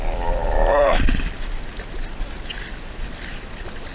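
A man's loud wordless shout, rising and breaking off about a second in, as a hooked hammerhead shark fights at the kayak's side.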